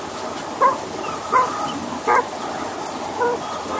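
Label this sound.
quail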